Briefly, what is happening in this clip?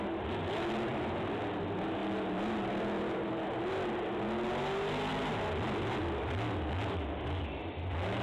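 Monster truck's supercharged V8 revving hard and very loud, its pitch rising and falling again and again as the throttle is worked through jumps and turns.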